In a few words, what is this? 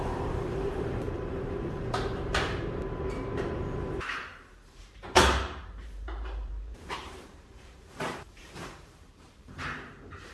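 washing machine door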